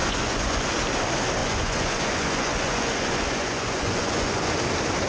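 Steady rush of a small rocky mountain stream (gill) tumbling over stones in little cascades.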